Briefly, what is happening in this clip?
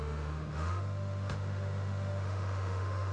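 Small crawler dozer's diesel engine running steadily as the machine pushes snow.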